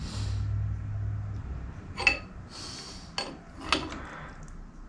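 A few light metallic clinks and clicks, three of them sharp, from tools and parts being handled at a milling machine, with a low rumble in the first second or so.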